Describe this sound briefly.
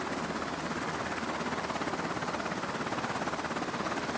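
Navy MH-60 Seahawk helicopter running with its rotors turning, a steady rotor and turbine noise.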